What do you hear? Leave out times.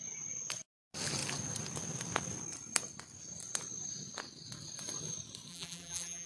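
Small twig fire crackling, with scattered sharp snaps over a steady high-pitched insect drone.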